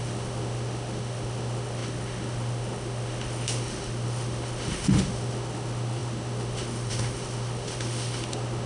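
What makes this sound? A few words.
canvas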